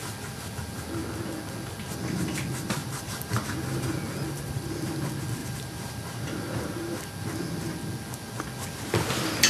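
Soft handling sounds of acrylic painting: a brush dabbing on a canvas board, with a few faint clicks. Near the end a louder clatter and swishing begins as the brush goes back to the palette.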